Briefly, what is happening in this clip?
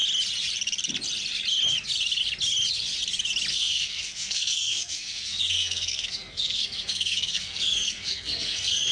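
Baby lovebirds calling: a fast, almost unbroken stream of high-pitched chirps.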